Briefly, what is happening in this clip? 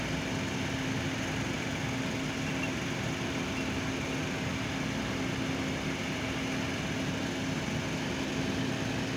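Steady mechanical hum of running machinery with a constant low drone.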